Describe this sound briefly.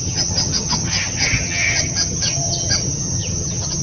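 Birds chirping and calling over a steady high-pitched insect drone.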